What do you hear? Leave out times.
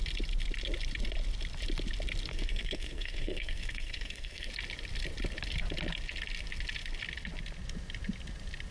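Underwater sound picked up by a GoPro in its waterproof housing: a steady low rumble of moving water with many scattered sharp clicks and crackles.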